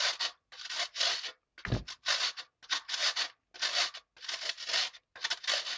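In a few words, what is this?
grater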